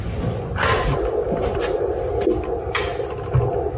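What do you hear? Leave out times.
Scattered knocks and clatters from handling a pressure-treated 2x12 board and a corded circular saw.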